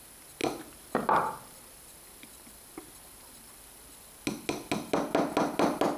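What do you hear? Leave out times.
Small hammer tapping a pin punch to drive a knurled pin into the new gear's shaft in a KitchenAid 5KPM5 stand mixer gearbox.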